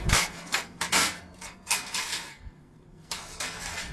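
Metal clinking and clattering on stainless steel as a knife is taken out of a steel tray: a quick run of sharp clinks over the first two seconds, a short pause, then a few more near the end.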